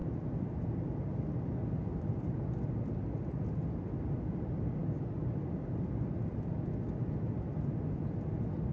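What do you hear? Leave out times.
Steady cabin noise of a Boeing 737 MAX 9: an even rush of air with engine rumble underneath.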